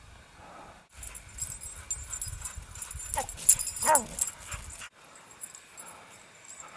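A dog gives two short whining cries that fall steeply in pitch, a little past the middle. They sit over a crackling, crunching noise that starts and stops abruptly.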